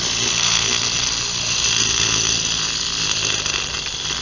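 Clockwork wind-up motor of a Barbie-size toy camcorder running, a rapid steady buzzing whir as the spring unwinds and drives the turning tape reels. It grows slightly fainter near the end.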